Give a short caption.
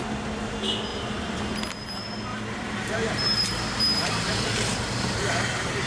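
Indistinct voices in the background over steady road-traffic noise.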